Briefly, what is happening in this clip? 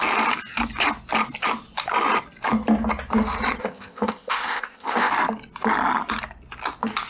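Slurping and sucking through straws from small Maaza mango-drink tetra-pack cartons, with the cardboard packs crinkling as they are squeezed and handled.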